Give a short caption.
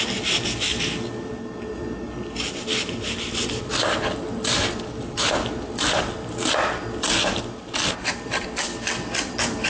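Kitchen knife chopping an onion on a wooden cutting board.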